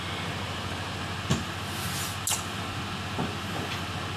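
Steady low room hum with a few small clicks and taps of handling a laptop's opened case and parts, the sharpest about two and a half seconds in.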